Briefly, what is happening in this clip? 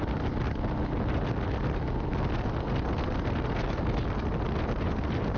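Steady wind rush over the microphone while riding a Royal Enfield Meteor 350 motorcycle at road speed, with the bike's engine and tyre noise as a low drone underneath.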